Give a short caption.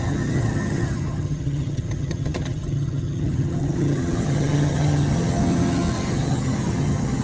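Quad (ATV) engines running while riding over rough sandy terrain, the revs rising and falling with the throttle.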